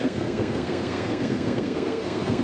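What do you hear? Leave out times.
Freight train of covered hopper cars rolling past at speed: a steady rumble of steel wheels on rail with a continual clickety-clack of the wheels striking rail joints.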